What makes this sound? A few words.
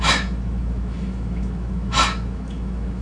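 breathing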